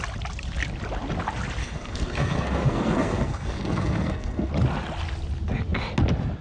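Oars working a small rowing boat through the water, with a run of small knocks and splashes and one sharp, loud knock near the end.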